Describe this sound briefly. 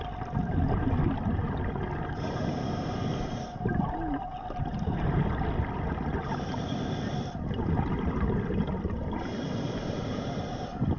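Scuba diver breathing through an Atomic regulator.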